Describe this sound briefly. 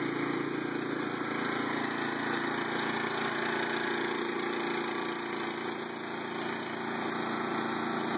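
Toro Z Master Z400 zero-turn mower's engine idling steadily, running after its first start of the season.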